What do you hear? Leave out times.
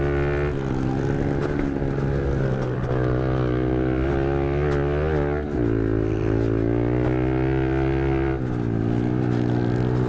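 Pit bike engine heard up close from on board, revving hard under race load, its pitch climbing and dropping over and over as the rider accelerates, shifts and backs off for corners.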